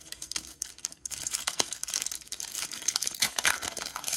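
Wrapper of a 2023 Topps Series 2 baseball card hobby pack crinkling and tearing as it is ripped open by hand: a dense crackling that grows louder after about a second.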